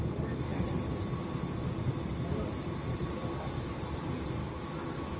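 Suburban EMU local train running slowly alongside a station platform, heard from its open doorway: a steady rumble with a faint steady whine, easing gradually as the train slows.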